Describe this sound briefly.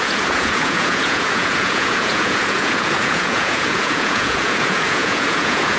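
Shallow river flowing over stones: a steady rush of running water.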